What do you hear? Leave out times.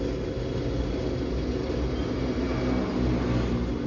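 Metal spatula and knife clattering and scraping on a steel tray of chopped shawarma meat.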